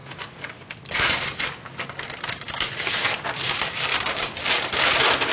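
Paper letter rustling and crinkling as it is unfolded and handled, in irregular bursts that start about half a second in.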